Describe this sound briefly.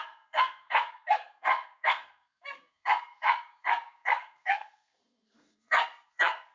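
Cocker spaniels play fighting: a short low growl.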